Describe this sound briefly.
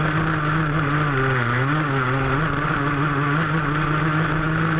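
Off-road motorcycle engine running hard, heard up close from the rear fender.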